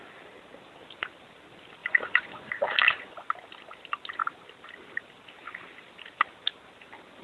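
A horse drinking from a pond with its muzzle in the water: faint slurps, drips and small splashes, busiest about one and a half to two and a half seconds in.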